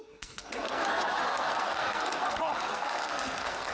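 Studio audience laughing and applauding, the clapping and laughter building up about a second in and keeping on.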